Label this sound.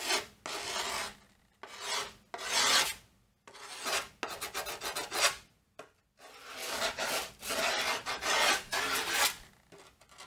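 skate tool file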